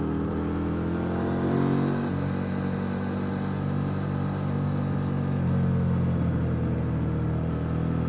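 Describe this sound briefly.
KTM 890 Duke R's parallel-twin engine heard onboard while riding, its pitch rising and falling repeatedly as the throttle opens and closes through a run of bends.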